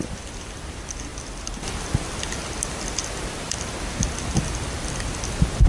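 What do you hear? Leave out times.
Underwater ambience heard through a diving camera: sparse sharp clicks and snaps.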